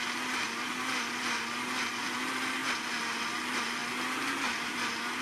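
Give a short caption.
Countertop blender running, crushing frozen cranberries and ice with syrup into a slush.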